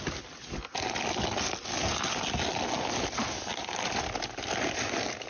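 Pink fiberglass insulation batt rustling and crinkling as it is handled and pushed up into the floor cavity between the joists.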